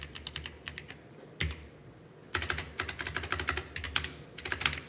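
Computer keyboard typing: quick runs of keystrokes with short pauses between them, a lull around two seconds in.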